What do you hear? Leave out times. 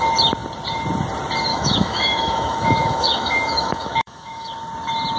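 Diesel locomotive and its train rumbling steadily as they move away along the line, with a steady high-pitched whine over the rumble.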